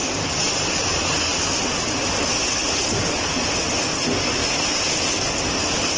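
Mint paratha sizzling in oil on a hot nonstick tawa: a steady, faint hiss, with a few soft ticks as a steel spatula presses the bread down.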